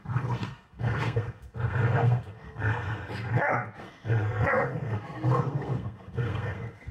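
A dog growling in repeated short bursts while it tugs, with two sharp, loud barks about a second apart near the middle.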